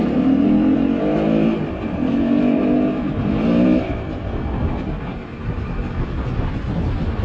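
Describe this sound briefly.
Two-stroke GasGas dirt bike engine on the move.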